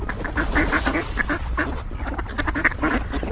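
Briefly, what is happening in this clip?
A flock of ducks quacking without a break, many calls overlapping.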